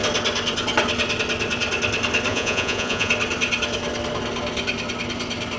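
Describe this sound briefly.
Scroll saw cutting a polycarbonate sheet.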